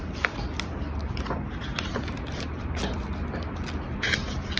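Hardback book pages being turned and handled: soft paper rustles with scattered small clicks, over a low steady hum.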